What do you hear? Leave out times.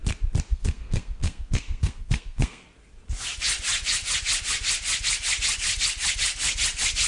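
Fast hand sounds right up against a condenser microphone.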